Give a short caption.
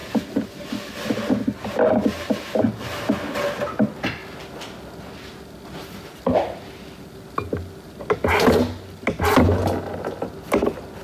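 Knocks, clicks and clattering of objects being handled.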